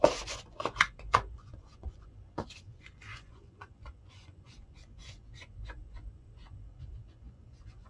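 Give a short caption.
Small ink applicator dabbed and rubbed along the cut edges of a paper card to colour any white showing.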